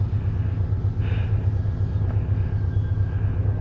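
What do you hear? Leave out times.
Steady low rumble of wind buffeting the microphone, with the faint thin whine of distant electric RC planes' motors and propellers drifting slowly in pitch, and a few brief high chirps.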